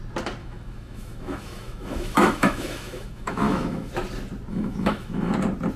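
Corrugated plastic conduit being fed down into a jet ski's engine compartment: scattered rustling, scraping and knocking of the plastic against the hull, with one sharp knock about two seconds in, the loudest sound.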